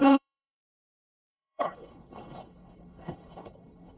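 Sound cuts out completely for over a second after a shouted word, then returns as faint truck-cab noise: a low steady hum with a few soft knocks.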